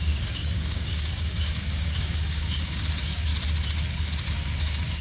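Outdoor ambience: a steady low rumble, with short high rising chirps scattered through it and a high pulsed call repeated about three times half a second in runs of several.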